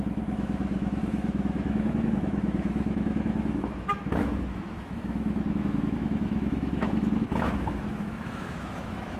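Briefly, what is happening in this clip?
Motorcycle engines running at riding speed, heard from a bike-mounted camera, with a steady low hum and some wind noise.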